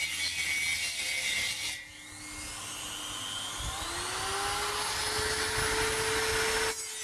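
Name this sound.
angle grinder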